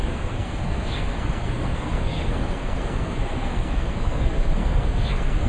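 Gusty wind rumbling on the microphone and rustling tree leaves ahead of a thunderstorm, with a bird giving a short falling call three times.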